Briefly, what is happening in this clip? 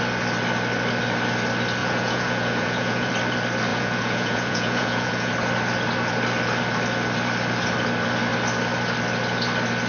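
Aquarium pump running steadily: a constant hum under an even rush of moving water.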